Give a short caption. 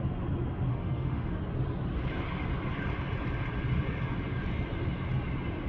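Amtrak Superliner passenger cars rolling slowly past at close range: a steady low rumble of wheels on rail.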